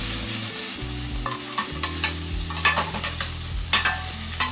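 Shell-on shrimp sizzling as they fry in oil in a stainless steel sauté pan, crisping their shells, while a metal spoon stirs them, scraping and clicking against the pan many times.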